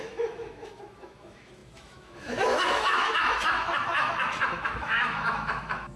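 A person laughing heartily for about three and a half seconds, starting about two and a half seconds in, after a brief spoken sound at the start.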